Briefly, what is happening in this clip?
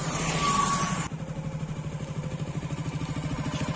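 Motorcycle engine running as the bike rides up toward the microphone, with a rapid, even putter that grows louder.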